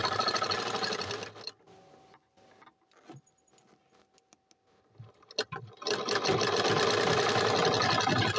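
Tailoring sewing machine stitching cloth at a fast, even rate. It stops about one and a half seconds in, leaving only a few light clicks for about four seconds, then starts again about six seconds in and runs on.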